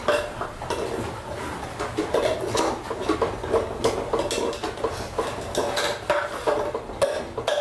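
A pet crow knocking and tapping a green toy stick against a plastic feeding dish and the wooden boards, making many irregular clattering taps.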